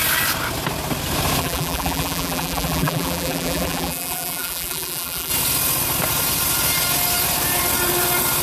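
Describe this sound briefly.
Homemade bandsaw mill running steadily while its blade saws lengthwise through a teak log.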